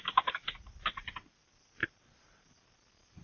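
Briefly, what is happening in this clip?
Computer keyboard typing in several short bursts of keystrokes with pauses between, as short terminal commands are entered.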